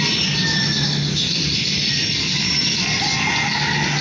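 Steady high-pitched insect chirring with a few faint bird chirps, over a low steady hum.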